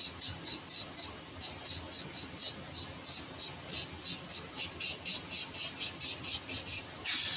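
A paintbrush working oil paint onto canvas in short, quick strokes: a rapid run of light scratching dabs, about four a second, with one longer, louder stroke near the end.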